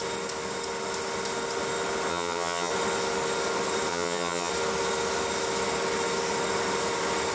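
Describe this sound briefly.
Commercial laundry machines running: a loud, steady mechanical hum with several constant tones that holds evenly throughout.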